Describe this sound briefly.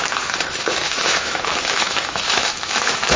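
Pink anti-static bubble wrap crinkling and crackling as it is handled and pulled open, with continuous rustling and many sharp crackles.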